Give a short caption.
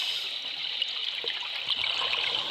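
Scuba breathing heard underwater.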